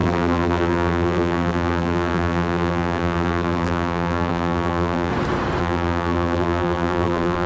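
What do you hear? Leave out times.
Steady road traffic noise from cars and vans passing on a wide multi-lane city road: tyre noise with engine hum.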